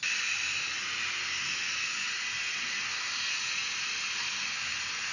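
A short hiss of aerosol hairspray right at the start, then a loud, steady hiss with a faint high whine in it.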